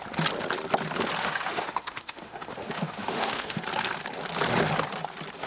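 Fish thrashing in a mesh keep net as it is lifted out of a tub of water: a dense, crackly run of wet slaps and splashing, loudest about half a second in and again near the end.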